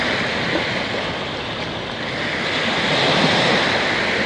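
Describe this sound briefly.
Small waves lapping and washing up on a sandy, pebbly shore.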